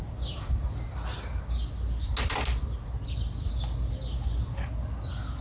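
A brief, loud noise about two and a half seconds in as the ignition coil of a Mercedes M111 engine is worked loose from its spark plug well. Birds chirp repeatedly throughout over a low steady rumble.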